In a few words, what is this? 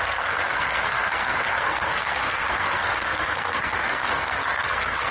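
applause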